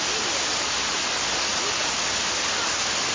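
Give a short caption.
Revson Fountain's many vertical water jets splashing back into the basin: a steady, unbroken rush of falling water.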